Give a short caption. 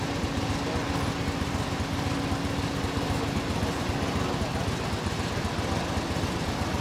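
Emergency vehicles' engines idling: a steady drone with a constant hum, unchanging throughout.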